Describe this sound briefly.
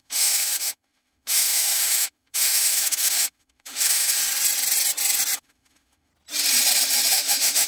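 A flap sanding wheel spun by a drill is grinding against a redbud wood vase on the lathe, a coarse rasping hiss.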